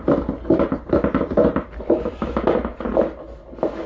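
Thick black plastic base pan of a chicken feeder being fitted and twisted onto its hopper tube by hand: a quick run of plastic clicks, knocks and scrapes.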